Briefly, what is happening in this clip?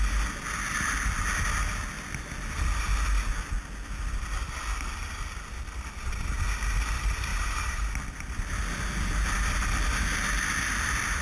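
Skis sliding and scraping over packed snow on a downhill run.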